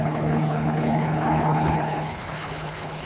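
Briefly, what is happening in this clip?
Boat motor running steadily while water rushes past.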